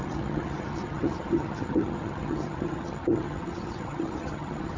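Marker pen scratching and tapping on a whiteboard as a word is written, in short strokes, with two sharper taps about two seconds and just over three seconds in.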